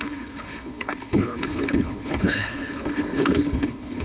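Knocks and clunks of hands and tools working on the nest camera's mount, with rustling of nest sticks, picked up close by the camera's own microphone; the loudest knock comes about one and a half seconds in.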